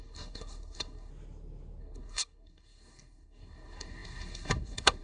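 A steady low hum in a car's cabin that cuts out suddenly a little under halfway through and builds back about a second later. Scattered clicks and knocks of something being handled, the loudest two close together near the end.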